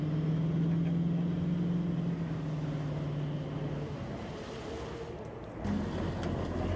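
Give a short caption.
Amphibious assault vehicle's diesel engine running hard.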